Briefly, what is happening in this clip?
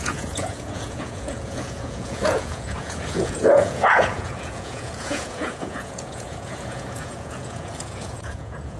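Dogs at play in a group, panting.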